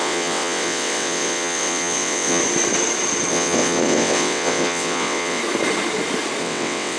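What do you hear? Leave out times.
Great Northern electric multiple unit running past, a steady rumble with wheels clicking over rail joints and a faint high whine.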